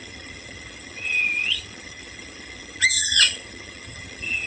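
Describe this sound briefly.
Young Alexandrine parakeet calling.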